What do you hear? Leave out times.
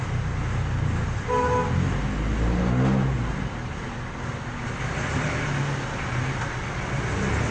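Street traffic: jeepney and motorcycle engines running and passing in a steady low rumble.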